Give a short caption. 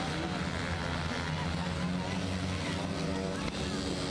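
Several 500cc single-cylinder speedway motorcycles racing together, their engines running loud and hard with the pitch rising and falling continuously.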